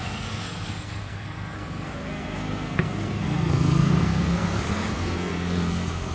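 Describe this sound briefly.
A motor vehicle's engine running.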